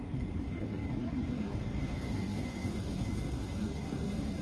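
Steady low rumbling outdoor noise with a faint thin high whine in the first part, the kind made by wind on the microphone or distant traffic and aircraft.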